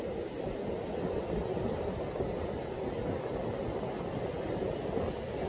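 Strong gusting wind buffeting the microphone in a steady low rumble, over the continuous wash of large waves breaking on a sandy beach.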